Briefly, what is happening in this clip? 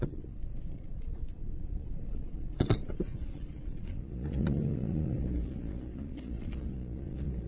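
Car on the move.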